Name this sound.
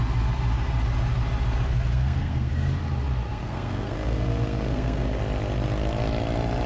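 car engine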